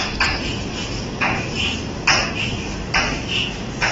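Chalk on a chalkboard: about six short, sharp strokes and taps at uneven intervals as answers are marked on the board.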